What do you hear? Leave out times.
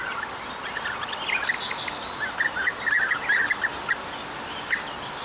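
European bee-eaters calling.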